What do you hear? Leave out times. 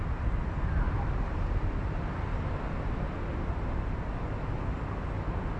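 Street traffic noise with a steady low rumble.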